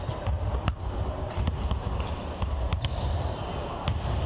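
Basketballs bouncing on a hardwood court, sharp thuds at irregular intervals, over the steady background din of a large sports hall.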